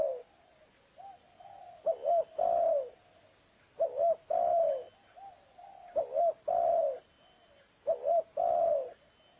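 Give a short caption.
Spotted dove cooing.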